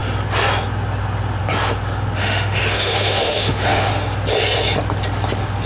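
A person slurping cup ramen noodles: about six short hissing slurps, the longest a little past halfway, over a low steady hum.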